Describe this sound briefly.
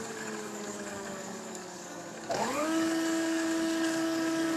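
Three-phase thickness planer's electric motor coasting down with a slowly falling whine.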